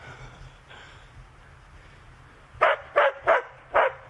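Border collie barking at a squirrel: about five sharp barks in quick succession, starting about two and a half seconds in.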